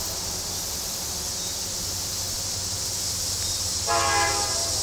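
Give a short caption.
Norfolk Southern diesel locomotive horn sounding as the train approaches.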